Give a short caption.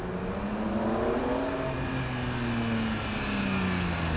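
BMW E46 M3's S54 straight-six exhaust as the car drives up and past.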